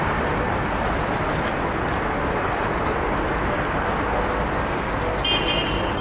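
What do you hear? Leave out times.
Steady outdoor background noise with birds chirping.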